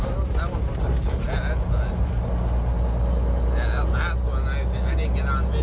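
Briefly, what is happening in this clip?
Kenworth W900 semi's diesel engine droning steadily while it drives, heard from inside the cab.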